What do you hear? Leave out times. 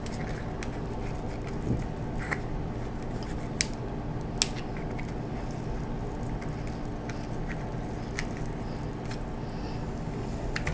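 King crab leg shell being cut with kitchen shears and cracked apart by hand.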